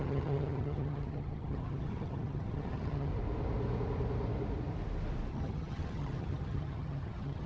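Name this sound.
engine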